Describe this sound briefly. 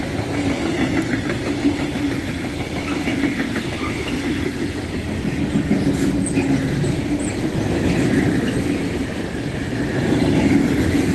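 Electric-hauled freight train of hooded steel-coil wagons passing close by at speed: a steady rumble and rattle of wheels on the rails.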